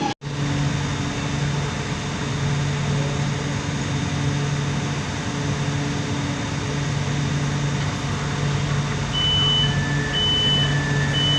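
Metro train car standing at a station with a steady hum. About nine and a half seconds in, the door-closing warning starts, an alternating high-low beep about twice a second, and near the end the sliding doors shut with a brief hiss.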